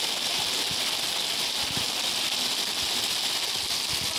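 Heavy rain pouring down in a steady hiss, with muddy floodwater rushing along the street, and a few faint dull thuds.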